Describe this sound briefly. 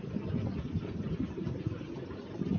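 Low, uneven rumbling background noise that rises and falls in level, with no speech.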